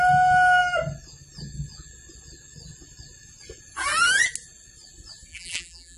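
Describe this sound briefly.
Birds calling.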